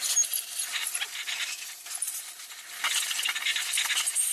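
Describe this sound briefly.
Compressed-air blow gun hissing as air is blown over a freshly washed cast-iron diesel engine block to dry it before it flash-rusts, with two brief breaks in the hiss.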